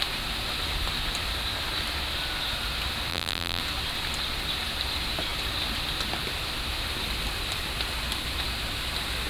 Raindrop, In the morning, Bird calls, Crowing soundsThe sound of water streams
Nantou County, Puli Township, 桃米巷11-3號, April 2015